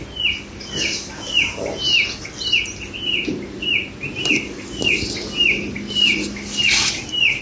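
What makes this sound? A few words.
bird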